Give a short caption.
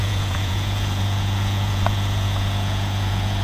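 Moragon M-1 light aircraft's piston engine and propeller running steadily at high power in the climb after takeoff, heard from inside the cockpit as a loud, even drone with a deep hum.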